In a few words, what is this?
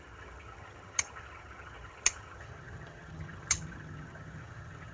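clicks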